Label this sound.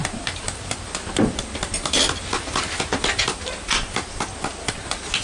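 knife chopping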